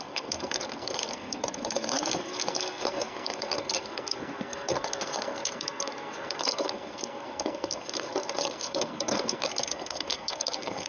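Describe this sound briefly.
Underwater clicking and crackling from crabs crawling over each other inside a wire crab trap, their shells and legs knocking together and against the wire.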